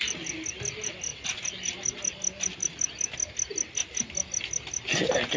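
Cricket chirping steadily, a regular high-pitched pulse about five times a second.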